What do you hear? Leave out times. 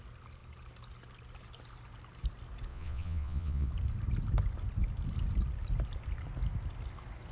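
A running mountain stream rushes steadily.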